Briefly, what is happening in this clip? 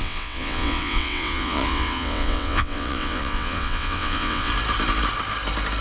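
Off-road motorcycle engine running and revving up and down.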